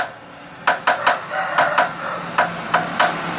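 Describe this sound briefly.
Hammer striking a steel drift to drive a wheel bearing into a motorcycle cast-wheel hub.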